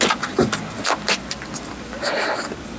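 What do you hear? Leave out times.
A deck of fortune-telling cards being shuffled and handled by hand: a run of soft, irregular clicks and flicks as the cards slide and tap against each other.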